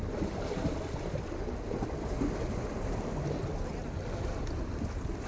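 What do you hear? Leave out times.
Wind buffeting the microphone over the steady wash of rough sea waves against the rocky shore.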